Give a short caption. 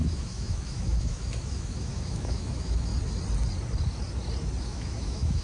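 Field crickets chirping in a steady pulsing trill, over a low rumble of wind on the microphone.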